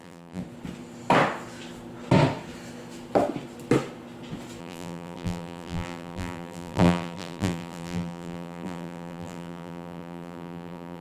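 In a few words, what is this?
countertop knocks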